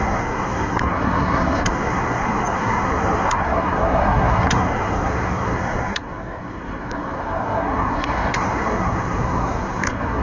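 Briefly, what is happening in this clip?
Outdoor background rush rising and falling in slow swells, with a low hum underneath and scattered sharp clicks.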